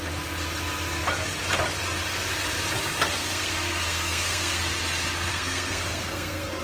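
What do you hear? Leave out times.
Doosan DX225LCA crawler excavator's diesel engine running steadily under load as it digs and spreads soil with its bucket, with a few sharp clanks along the way.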